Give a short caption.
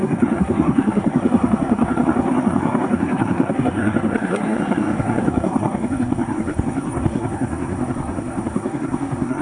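Boeing CH-47 Chinook tandem-rotor helicopter flying in to land: a fast, steady chop from its two rotors over the whine of its twin turboshaft engines.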